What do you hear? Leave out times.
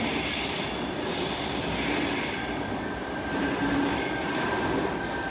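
Sydney Trains Tangara double-deck electric train arriving in an underground station.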